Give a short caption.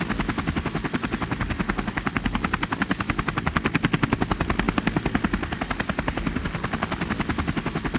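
Helicopter rotor blades chopping steadily in a fast, even beat, loud and unchanging, with a thin high whine over it.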